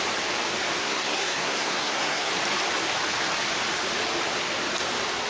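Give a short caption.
Small bush stream running over rocks: a steady rush of water.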